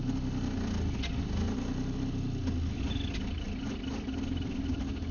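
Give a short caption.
VzBot 3D printer running a fast print: stepper motors and fans hum and buzz.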